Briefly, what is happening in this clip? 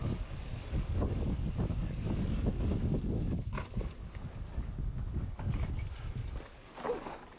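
Strong wind buffeting the microphone, a steady low rumble.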